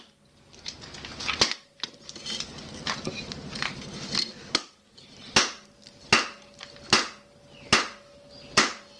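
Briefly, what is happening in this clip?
Hand hammer forging a red-hot 52100 bearing-steel parang blade on a round steel anvil.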